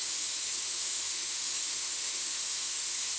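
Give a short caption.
Steady high-pitched hiss of night-time outdoor ambience, with a faint steady tone underneath.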